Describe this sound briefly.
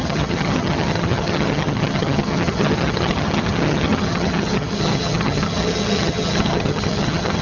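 3DR Solo quadcopter's electric motors and propellers running with a steady hum, heard from the camera mounted on the drone, with wind rushing over the microphone.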